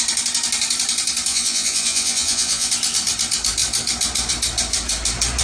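Quanta fat-bike rear hub freewheeling as the wheel coasts: a loud, rapid ratcheting click that slowly slows as the wheel loses speed. A low hum joins about three and a half seconds in.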